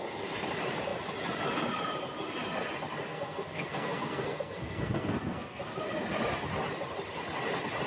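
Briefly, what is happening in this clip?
Indian Railways ICF electric multiple unit (EMU) local train passing close by, wheels clattering over the rails with some wheel squeal.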